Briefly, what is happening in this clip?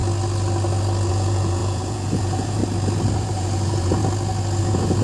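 Diesel engines of a JCB backhoe loader and a Swaraj 744 XT tractor running steadily, with scattered clattering knocks from the loader at work.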